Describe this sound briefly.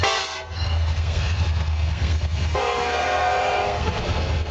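Freight train passing, led by a CN SD70M-2 and a C40-8M diesel locomotive.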